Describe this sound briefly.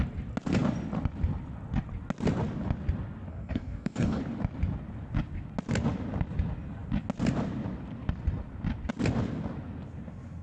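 Fireworks display.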